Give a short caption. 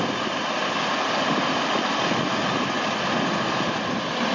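TransPennine Express Class 185 diesel multiple units, their underfloor diesel engines running steadily.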